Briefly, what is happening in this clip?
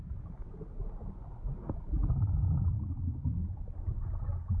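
Muffled underwater rumble and gurgling of water against an action camera's waterproof housing as a snorkeller moves.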